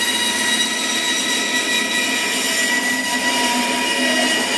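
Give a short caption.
Bandsaw running and cutting a thin wooden board lengthwise into strips.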